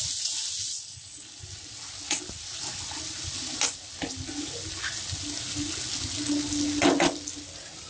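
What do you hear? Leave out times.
Thick masala gravy sizzling and bubbling in a frying pan.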